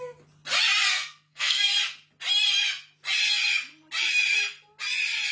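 White cockatoo screeching: a short falling squawk, then six loud, harsh screams about one a second.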